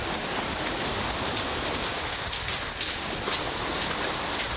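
Sea surf washing in and around a small boat at the shoreline, a steady wash with a few sharp crackles of spray about halfway through. Wind buffets the microphone.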